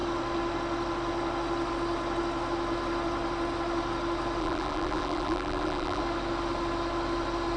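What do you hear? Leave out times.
Monarch engine lathe running under power while a CNMG carbide insert takes a finishing pass on a 1018 cold-rolled steel shaft: a steady machine hum with a constant whine.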